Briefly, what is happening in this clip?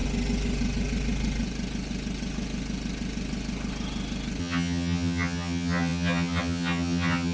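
A Mercedes-Benz Sprinter van's engine running as it backs up.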